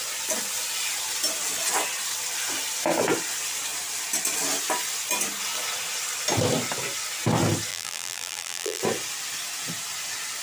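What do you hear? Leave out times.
Potato sticks frying in hot oil in a wok, a steady sizzle.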